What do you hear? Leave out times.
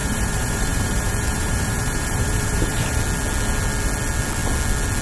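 Steady electrical mains hum and hiss in the recording.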